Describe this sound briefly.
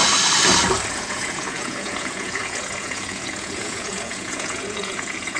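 Arçelik 4440 dishwasher, which has a faulty circulation motor, heard from inside.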